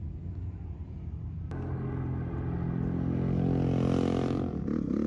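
A vehicle engine rumbles low, then about one and a half seconds in it comes in louder with a steady, pitched engine drone that builds for a few seconds.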